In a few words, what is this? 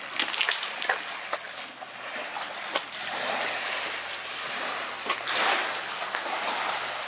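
waves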